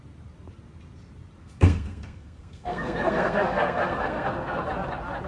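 A single loud thump or bang about one and a half seconds in, then a steady hiss of noise from about a second later on.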